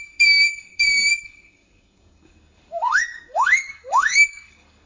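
Hill myna calling: three short calls on one steady pitch, then after a pause three whistles that each sweep upward and level off.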